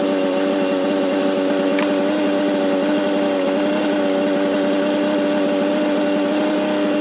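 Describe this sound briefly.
Triumph TR6 fuel-injected straight-six being started after reassembly: two short bursts of cranking.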